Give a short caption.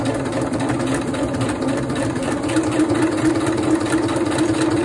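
Electric sewing machine sewing a slow straight stitch through paper onto a journal page.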